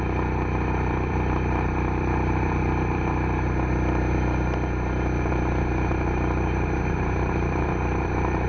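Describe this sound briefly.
Car engine and tyre-and-road noise heard from inside the cabin while cruising on a freeway, a steady drone with road rumble.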